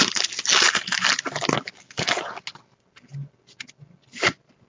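Trading-card pack wrapper crinkling and tearing in the hands: dense crackling for the first two and a half seconds, then a few scattered crackles.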